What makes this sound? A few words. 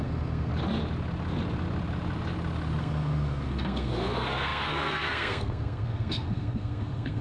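car engine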